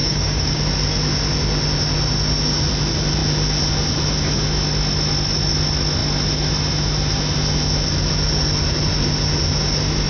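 Steady mechanical hum under an even hiss, with a constant low tone and a high steady whine, unchanging throughout.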